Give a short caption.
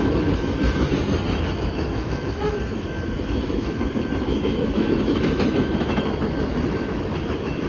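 Freight train of enclosed autorack cars rolling past: a steady rumble of steel wheels on rail.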